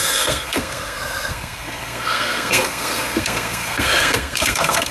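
Scattered plastic clicks and rustling as the R32 Skyline's centre-console trim panel is handled and the wiring plugs behind it worked at, with a quick run of clicks about four seconds in.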